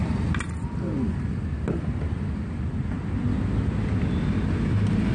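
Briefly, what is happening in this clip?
Road traffic running and passing.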